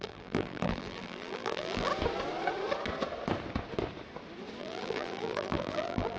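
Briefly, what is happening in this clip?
Daytime aerial fireworks: a rapid, irregular string of sharp bangs, with many short whistles gliding up and down in pitch overlapping between them.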